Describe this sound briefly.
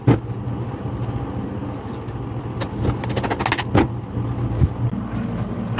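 Scattered clicks and short metallic clatters of a knife blade, handle scales and small metal pins being handled and set down on a metal workbench, over a faint steady hum.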